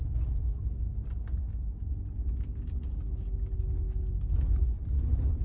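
Steady low rumble of a moving bus, its engine and tyres heard from inside the cabin, with light rattling clicks throughout.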